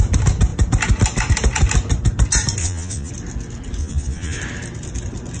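Harbor Breeze Builder's Best ceiling fan running, with a rhythmic pulse of about six beats a second as the blades sweep past. The pulse fades out about halfway through, leaving a faint steady sound, and there is a single click about two and a half seconds in.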